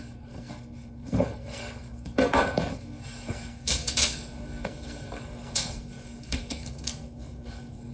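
Irregular knocks and clicks of food prep: a knife cutting raw chicken breast against a plastic cutting board, then the knife set down and chicken pieces laid onto a foil-lined sheet pan. The loudest knock comes about two seconds in.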